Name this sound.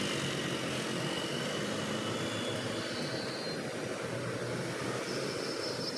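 street traffic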